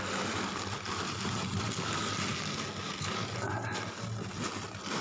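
Frozen plastic bags of bait crinkling and crunching as they are handled among frost in a freezer compartment: a steady rustle with small crackles.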